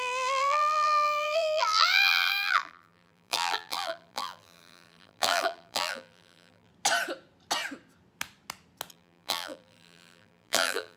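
A woman crying theatrically: one long, high wail held for about three seconds, then a dozen or so short sobs spaced out over the rest of the time.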